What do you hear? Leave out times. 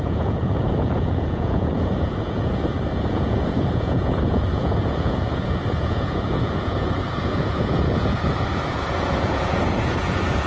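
Diesel engine of a Versatile 2375 articulated four-wheel-drive tractor running steadily under load as it pulls a laser land leveler across soil.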